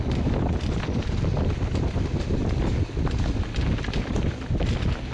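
Specialized Enduro Expert full-suspension mountain bike descending a rough dirt singletrack at speed. Heavy wind rumble on the microphone, with tyre noise over dirt and rock and frequent short rattles and clacks from the bike.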